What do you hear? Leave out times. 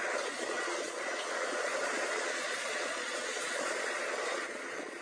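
Caterpillar 320CL hydraulic excavator running steadily under load while digging: engine and hydraulics making a dense, continuous drone.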